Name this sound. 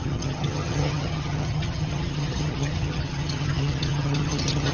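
car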